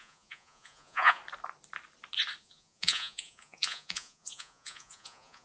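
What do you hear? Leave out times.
Tabby kitten suckling milk from a feeding bottle's nipple.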